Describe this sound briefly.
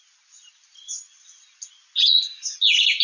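Sombre greenbul calling.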